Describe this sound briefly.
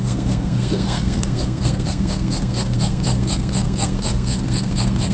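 Faber-Castell Polychromos coloured pencil scratching across sketchbook paper in rapid short hatching strokes, pausing briefly now and then, over a steady low hum.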